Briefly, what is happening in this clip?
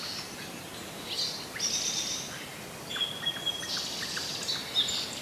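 Small birds chirping and trilling over a steady hiss.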